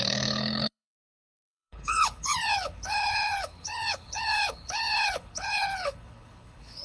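A puppy whining in a run of about six or seven short high-pitched cries, roughly two a second, each dropping in pitch at the start and then held briefly.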